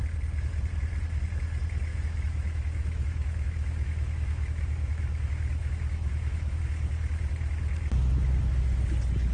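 Off-road 4x4 engine running steadily at low speed as it crawls through a shallow stream, getting louder about seven and a half seconds in.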